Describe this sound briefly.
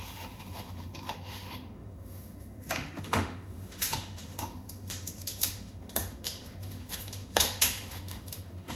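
Clicks, scrapes and light metallic rattles as an old recessed can light's trim and bulb are worked loose from the ceiling by hand.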